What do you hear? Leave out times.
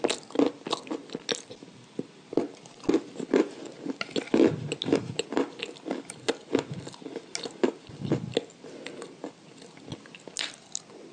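Close-miked biting and chewing of dry, crunchy clay pieces: sharp crunches and crumbly chewing at an irregular pace, with short pauses between bites.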